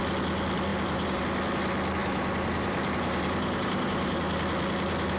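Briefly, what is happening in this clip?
A boat's engine running steadily and loudly.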